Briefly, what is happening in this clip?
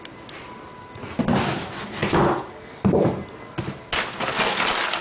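Tissue paper crinkling inside a cardboard shoebox as it is handled: a few separate rustles.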